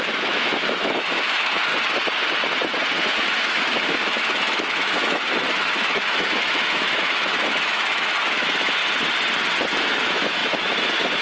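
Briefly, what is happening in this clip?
Helicopter in cruise flight heard from inside the cockpit: a loud, steady drone of engine, rotor and airflow that holds level without a break.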